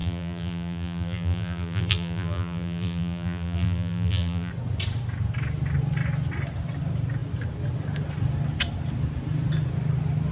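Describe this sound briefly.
Insects droning steadily at a high pitch.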